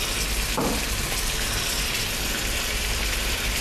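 Chopped vegetables sizzling gently in olive oil in a large pot, a steady soft hiss.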